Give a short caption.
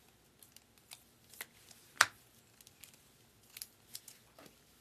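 Trading cards and a clear plastic card sleeve or top loader being handled on a table: light rustling with scattered small clicks and taps, three of them sharper.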